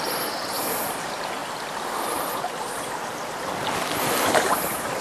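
Small creek's water running steadily, a soft even rush, with a few faint high chirps over it.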